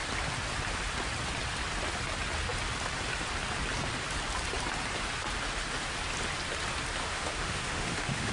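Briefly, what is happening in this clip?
Heavy rain falling steadily on a canvas tent, with deep distant thunder low underneath.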